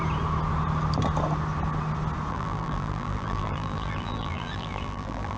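A single sharp snap about half a second in as a bowfishing bow is shot, followed by faint bird chirping.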